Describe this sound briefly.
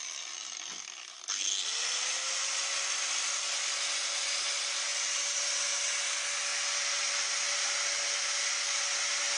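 Electric angle grinder with a thin cutting disc running and grinding the bitting profile into a metal key blank.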